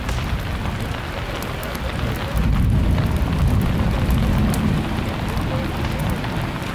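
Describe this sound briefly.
Steady rain with rolling thunder.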